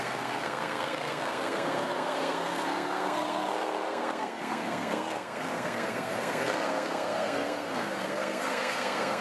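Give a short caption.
Engines of several racing school buses running hard together, their pitch rising and falling as they rev and ease off through the turns.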